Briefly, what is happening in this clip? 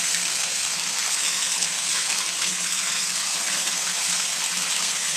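Sewage water churning and rushing up into a basement toilet bowl, a steady hiss that doesn't let up: the sewer backing up through the toilet during heavy rain.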